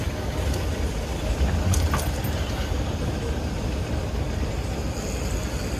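Moving walkway running underfoot with a steady low rumble, and a couple of faint clicks about one and a half seconds in.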